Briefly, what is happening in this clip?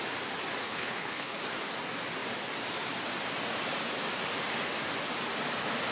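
Triberg Waterfalls cascading down rock steps.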